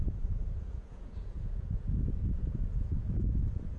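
Wind buffeting the microphone: a low, gusty rumble that swells and eases, loudest about two to three and a half seconds in.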